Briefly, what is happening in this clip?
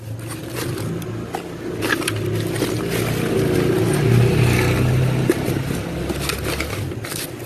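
Plastic wrap and cardboard crinkling and scraping as a gloved hand rummages through a box of trash.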